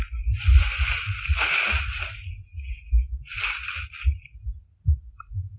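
Two stretches of rustling noise, one about two seconds long and a shorter one a second later, over low, irregular thumping.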